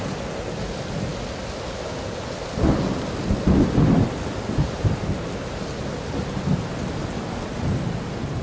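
Stormy night: a steady rain hiss with low rumbles of thunder or wind, the loudest rumbles about two and a half to four seconds in.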